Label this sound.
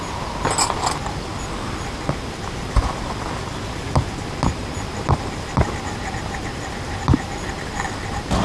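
tent stake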